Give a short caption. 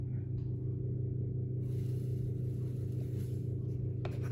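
Granulated sugar poured into a kitchen robot's bowl in three short spells, each a soft hissing trickle, over a steady low hum.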